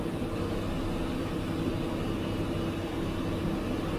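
Steady low hum of room noise in a large church hall, from electric fans and the sound system, with no sudden sounds.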